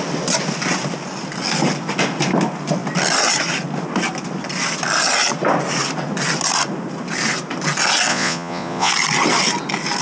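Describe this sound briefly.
Bricklaying work on a scaffold: a run of uneven scraping and rasping strokes with light clinks of tools and materials.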